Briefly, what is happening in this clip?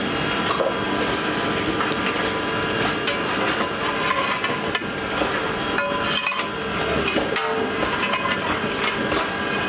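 Long metal spatula scraping and knocking against a large steel cooking pot as chunks of mutton are stirred, with frequent sharp clanks over a steady background hum.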